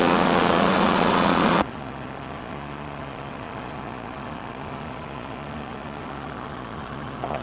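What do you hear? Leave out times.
Wood-Mizer LT15 WIDE band sawmill cutting through a red cedar log.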